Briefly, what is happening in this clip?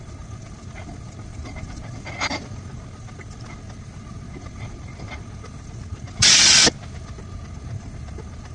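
Water splashed at a bathroom sink to rinse shaving lather off the face.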